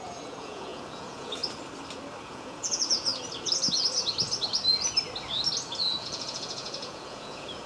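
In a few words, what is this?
songbird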